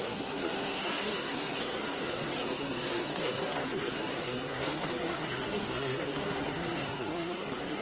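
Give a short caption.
New York City Subway train on the far track pulling out and picking up speed. A rising motor whine and squealing wheels sit over a rumble that keeps building.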